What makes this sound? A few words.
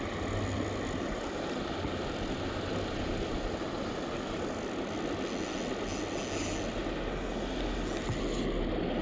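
flowing water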